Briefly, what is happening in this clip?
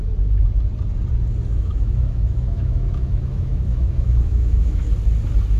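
Low, steady rumble of a car driving slowly, heard from inside the cabin: engine and tyre noise on a rough street.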